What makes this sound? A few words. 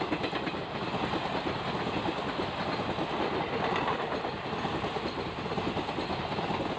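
train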